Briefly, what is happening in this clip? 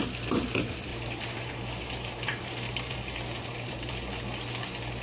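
Breaded fish frying in a pan, a steady sizzle. A knife knocks and clinks on a plate a few times as a lemon is cut.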